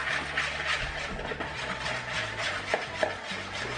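Metal spoon stirring white glue and shaving cream in a clear mixing bowl, with repeated scrapes and clicks as the spoon rubs and knocks against the bowl.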